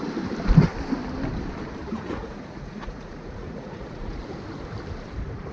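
Water washing and lapping against the rocks of a jetty, with wind on the microphone, and a dull knock about half a second in.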